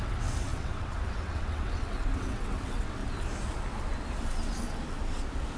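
Truck engine idling with a steady low rumble, heard from inside the horse trailer hitched to it.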